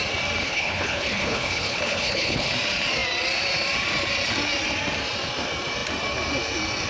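Battery-powered ride-on toy car's small electric motor and gearbox whining steadily as it drives, over a constant hum of street noise.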